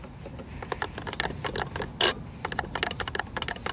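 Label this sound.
radio transmitter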